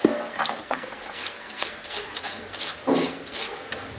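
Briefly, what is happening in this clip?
Paintbrush scrubbing a PVA and water mix onto rough brickwork: runs of quick, scratchy bristle strokes, with a few sharper knocks between them.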